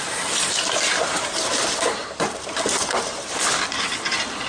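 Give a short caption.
Light rustling and crinkling with scattered small clicks as hands handle jumper wires and a connector around a robot body wrapped in crumpled aluminium foil.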